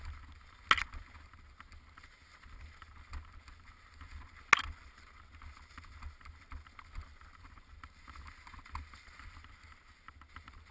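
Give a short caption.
Steady wind rumble and scuffing noise on a mountain biker's body-worn action camera moving along a snowy trail.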